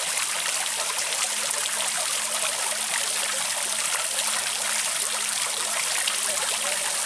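Tiered stone fountain running: water spilling over the rim of its bowl and splashing steadily into the basin below.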